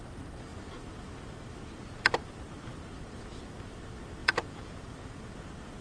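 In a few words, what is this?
computer keyboard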